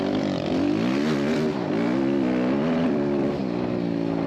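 190cc single-cylinder four-stroke pit bike engine running under way, its pitch climbing and dropping several times as the throttle is opened and eased.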